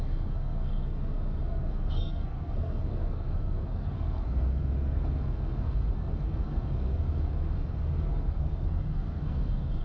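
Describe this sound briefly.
Dense city traffic heard from a slow-moving vehicle: a steady low rumble of engines and road noise.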